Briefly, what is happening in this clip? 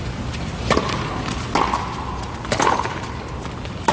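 Tennis ball struck by rackets in a rally.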